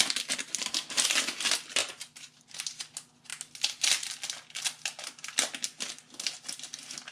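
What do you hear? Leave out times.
Plastic crinkling and rustling as a packet of trading-card sleeves is handled and a clear sleeve is drawn out.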